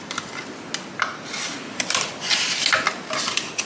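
Paper banknotes and a paper cash envelope rustling softly as bills are tucked into the envelope, with a few light ticks and clicks of handling.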